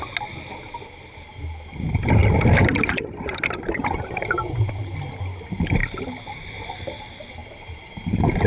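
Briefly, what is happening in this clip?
Scuba diver breathing underwater through a regulator.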